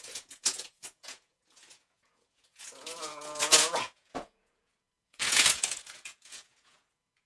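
Cardboard trading-card hanger box being handled: light taps and scrapes, a brief pitched, hum-like sound about three seconds in, and a short burst of rustling about five and a half seconds in.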